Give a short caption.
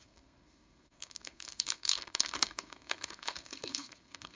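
Glossy homemade paper sticker being peeled off its white backing paper.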